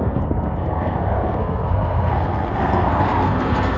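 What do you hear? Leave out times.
Canadair CL-415 water bomber's twin turboprop engines at climb power as it flies overhead just after takeoff.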